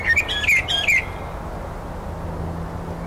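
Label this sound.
bird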